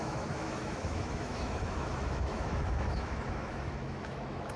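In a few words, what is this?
wind noise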